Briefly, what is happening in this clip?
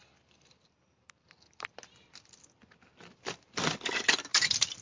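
Ice glazing a car being cracked and picked at by hand: a scattered run of sharp cracks and clicks.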